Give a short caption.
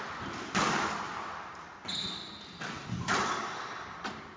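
A squash rally: the ball is struck by the rackets and smacks off the walls and floor in a quick, irregular series of sharp hits, with short high squeaks of court shoes on the wooden floor between them.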